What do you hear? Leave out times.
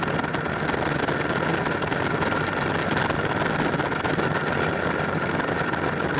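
Racing go-kart engine running hard and loud at a steady pitch, heard from onboard the kart during a race.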